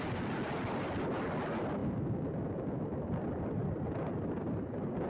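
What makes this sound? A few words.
wind noise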